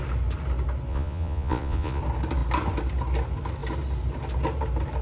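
A steady low hum with scattered light clicks and knocks over it.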